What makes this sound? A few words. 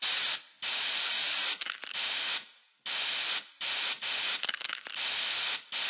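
spray can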